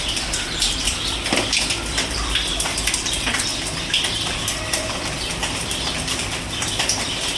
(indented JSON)
{
  "title": "Heinrichstr. - THE FIRST SNOW FLAKES 2021 (3D Binaural)",
  "date": "2021-12-02 15:07:00",
  "description": "\"The First Snow Flakes 2021\"\nIt was a kind of Wet-Snow falling outside in front of the main entrance. I recorded everything in Ambisonics format, which in post I converted in 3D Binaural Sound. Distant ambulance car passing by and birds on the parking place are heard as well.",
  "latitude": "52.10",
  "longitude": "9.37",
  "altitude": "69",
  "timezone": "Europe/Berlin"
}